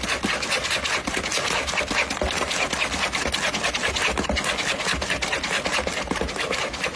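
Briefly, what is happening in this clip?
Cake batter being stirred quickly by hand with a spatula in a plastic mixing bowl.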